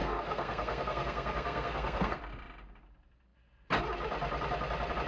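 An engine running with a fast, even low pulse; it dies away about two seconds in, then comes back in abruptly near four seconds.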